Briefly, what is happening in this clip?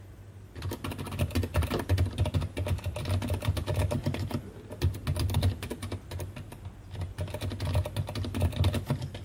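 Typing on a Yamada75 Go mechanical keyboard with an FR4 top plate, Kailh Box Silent Brown switches and blank PBT keycaps.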